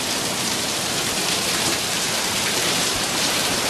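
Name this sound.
rain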